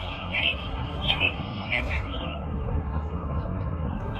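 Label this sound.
veery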